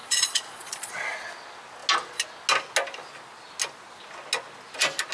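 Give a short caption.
Ratchet wrench clicking in short, irregular runs as the nut on a new upper ball joint's stud is tightened down, with scattered metallic clinks of the socket and tools between.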